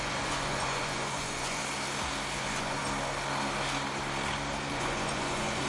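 A light twin-turbine helicopter of the AgustaWestland AW109 type running on the ground, its turbines and main rotor making a steady noise with a low hum. The sound cuts off abruptly near the end.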